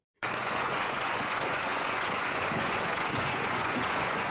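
Crowd applause that cuts in suddenly about half a second in and carries on steadily.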